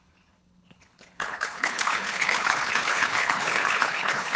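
Audience applauding: a few scattered claps, then full clapping from about a second in.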